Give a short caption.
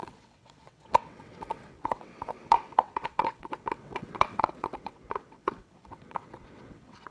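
A wooden stir stick scraping and tapping inside a small plastic cup, scraping out the last of the mixed epoxy resin.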